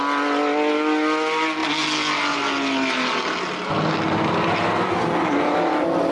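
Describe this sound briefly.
Recorded car engine sound laid over the pictures.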